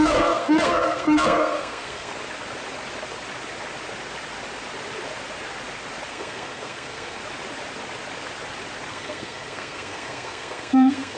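Siamang calling: a quick run of three or four loud, barking calls that stops about one and a half seconds in. After that only a steady hiss, then one short, low call near the end.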